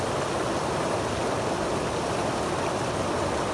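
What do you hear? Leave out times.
Creek water rushing and splashing down a small cascade over boulders into a pool: a steady, even rush with no breaks.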